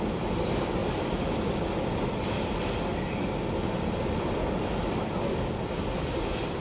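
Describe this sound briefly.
Autorack freight cars rolling past close by: a loud, steady rumble of steel wheels on rail, with a few sharp clanks.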